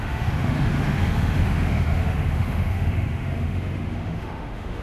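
Street traffic: a motor vehicle's engine rumbling close by, louder from about a second in and easing off toward the end, over the general hiss of the road.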